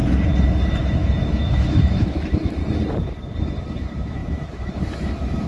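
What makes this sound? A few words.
locomotive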